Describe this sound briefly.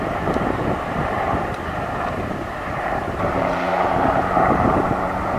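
Two Westland Sea King Mk41 helicopters in flight, a steady mix of rotor and turbine noise with a faint whine, growing somewhat louder mid-way.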